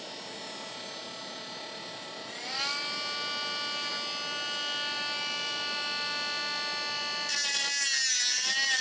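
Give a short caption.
Cordless metal-cutting saw cutting through a metal BB gun part.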